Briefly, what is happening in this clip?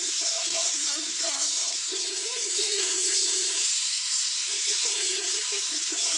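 Jackfruit curry sizzling in an iron kadhai as it is stirred with a metal spatula, with occasional ticks of the spatula against the pan.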